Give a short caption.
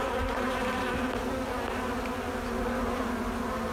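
A mass of honeybees, mostly Buckfast, crowding over a tray of fondant and buzzing: a faint, steady, low hum of many wings.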